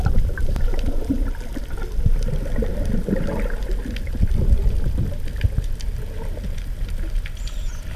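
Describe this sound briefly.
Underwater water noise around a descending freediver.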